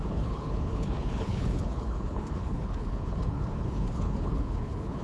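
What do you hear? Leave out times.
Steady road and engine noise inside a car driving on a rain-wet road.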